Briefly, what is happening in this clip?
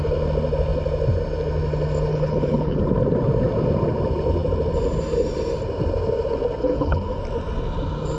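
Underwater ambient noise through a camera housing.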